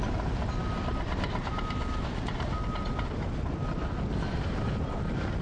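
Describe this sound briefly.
Strong wind buffeting the microphone over heavy storm surf breaking on the shore.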